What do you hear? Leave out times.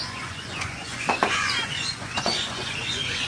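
Small birds chirping: a stream of short, high chirps with several sharper single calls among them.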